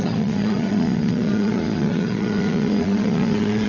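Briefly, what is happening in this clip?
Speedboat engine running steadily at cruising speed.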